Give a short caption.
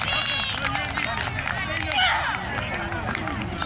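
Many overlapping voices of sideline spectators and players shouting and calling out at a youth football game.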